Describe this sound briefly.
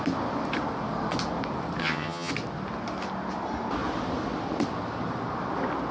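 Hands spreading and pressing clay paste onto paper sheets: a dozen or so sharp, irregular taps and clicks over a steady background noise.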